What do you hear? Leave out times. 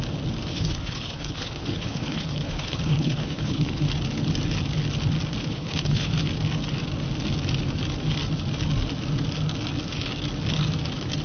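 Dacia Duster 1.3 TCe 4x4 driving on the road: a steady low rumble of engine and tyres under a hiss, with scattered light ticks.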